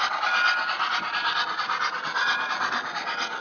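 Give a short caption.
O-gauge model steam locomotive running along three-rail track, its wheels and motor making a steady rattling rumble heard close up from on board the train.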